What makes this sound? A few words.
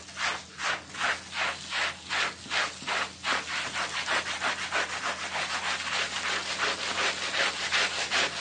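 scrubbing brush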